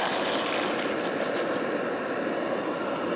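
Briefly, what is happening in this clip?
A run of clicks and knocks as camping gear is handled.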